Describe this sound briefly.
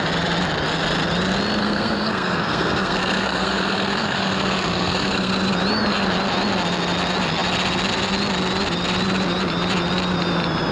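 Quadcopter motors and propellers running in flight, heard from a camera mounted on the craft: a steady buzzing drone whose pitch wavers up and down with the throttle, over a constant hiss.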